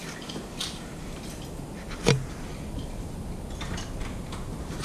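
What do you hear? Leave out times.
Footsteps on a wooden floor under the low rumble of a handheld camera being carried, with scattered sharp knocks.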